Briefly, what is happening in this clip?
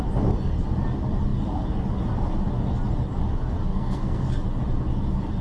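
MTR East Rail electric train running at about 100 km/h, heard from inside the carriage: a steady, loud low rumble of wheels on track.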